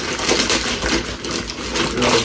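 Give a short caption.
Clear plastic packaging bag crinkling in irregular crackles as it is handled around a tablet case.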